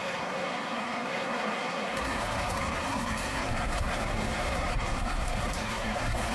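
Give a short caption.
A small DC electric motor starts and runs steadily with a whine, turning a belt-driven miniature model water pump.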